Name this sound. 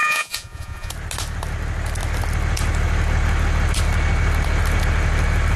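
siren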